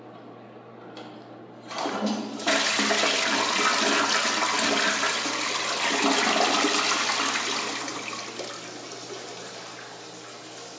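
Crane Plumbing Galaxy tank toilet flushing. The water rush starts about one and a half seconds in, runs loud for about five seconds, then dies down to a quieter, steady hiss of water as the tank refills.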